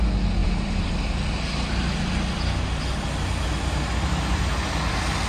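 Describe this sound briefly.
Car driving past on a wet road.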